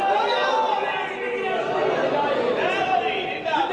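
Only speech: a man's voice declaiming over microphones.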